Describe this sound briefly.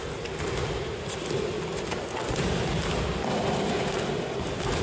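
Irregular thuds of bodies landing on judo-style tatami mats as several people roll and break-fall in turn.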